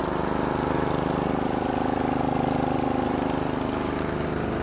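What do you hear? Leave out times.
Craftsman Yard Bug DRM500 riding mower's 10 hp engine running steadily while mowing, its note wavering slightly now and then. It runs smoothly on a newly replaced carburetor, after the dirty old carb had it running rich and stalling.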